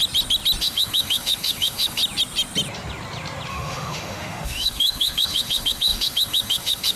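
Bronze-winged jacana calling: two runs of rapid, high piping notes, about eight a second, each lasting about three seconds. A fainter, lower call sounds in the pause between them.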